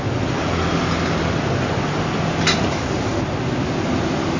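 Steady rushing noise of a gas wok burner at full flame, with a single sharp clink a little over halfway through.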